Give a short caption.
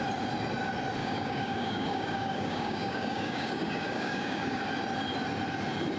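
Freight train of empty intermodal well cars rolling past at speed: a steady, unbroken rumble of steel wheels on rail, with a constant high ringing tone held over it.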